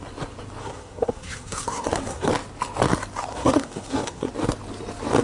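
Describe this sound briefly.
Close-miked biting and chewing of yellow-coloured freezer frost.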